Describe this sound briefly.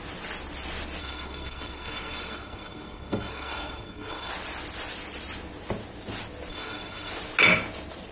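Hands shaping pizza dough into balls on a floured granite worktop: faint rubbing and soft pats.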